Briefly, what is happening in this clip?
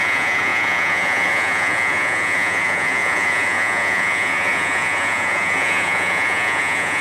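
Truck-mounted borewell drilling rig running steadily while drilling, with compressed air blowing rock dust up out of the hole: a loud, even machine noise with a steady high whine running through it.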